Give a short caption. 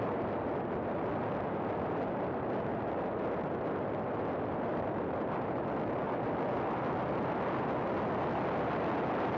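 Race car running at track speed: a steady rush of wind and engine noise with no clear engine note.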